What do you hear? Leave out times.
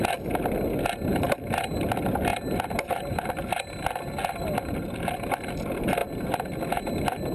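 Wind buffeting and tyre rumble on a handlebar-mounted action camera riding on a moving trail-a-bike: a loud, uneven rushing noise with frequent gusty jumps.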